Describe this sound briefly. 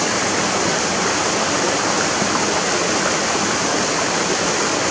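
Shallow mountain stream flowing over rocks and small riffles.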